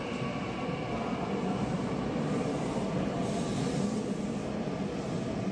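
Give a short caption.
Meitetsu 9500/9100 series electric train pulling away from an underground station platform. Its motor whine climbs slowly in pitch as it gathers speed, and a growing rumble of wheels on rail grows louder, echoing in the station box.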